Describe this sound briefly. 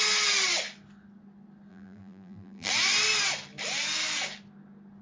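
Red Snap-on cordless driver whining as it spins screws in an RC truck chassis.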